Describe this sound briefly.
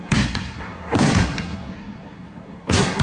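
A 2.5-inch, 36-shot fireworks cake firing shells in quick succession.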